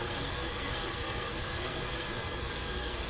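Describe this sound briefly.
An ATR 600 turboprop engine starting, heard from the cockpit.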